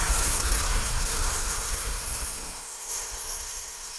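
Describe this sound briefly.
Electric drill with a hole saw cutting into a plywood plate.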